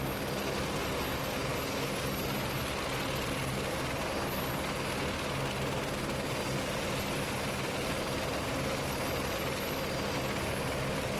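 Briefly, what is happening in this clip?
Helicopters running on the ground: a steady rotor and turbine sound with a thin, high whine over it, holding even throughout.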